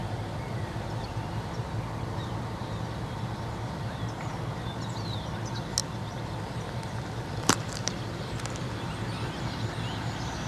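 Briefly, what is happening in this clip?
A steady low engine hum.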